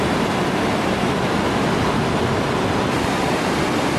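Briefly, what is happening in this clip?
Waterfall cascading over rocks in a narrow stone-walled channel: steady, even rushing of falling water.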